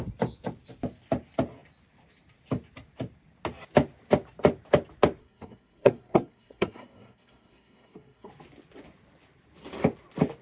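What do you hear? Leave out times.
Knife chopping cabbage on a wooden cutting board: runs of quick, sharp strikes, with slower scattered knocks in between.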